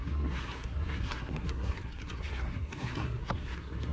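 Water lapping and splashing against the hull of an Old Town Predator PDL pedal kayak under way, with many small sharp ticks of water over a steady low wind rumble on the microphone.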